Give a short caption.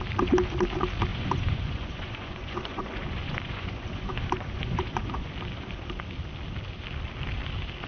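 Mountain bike rolling fast down a gravel road: tyres crunching over the gravel.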